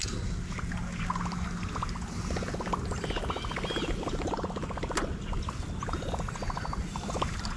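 A sharp click just after the cast, then a fishing reel cranked on the retrieve: a fast, even run of soft ticks for several seconds. The reel is a high-speed reel used for working a Choppo topwater bait.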